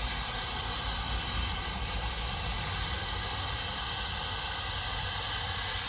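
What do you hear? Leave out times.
Steady drone of a running machine, with a high whine over a broad rushing noise.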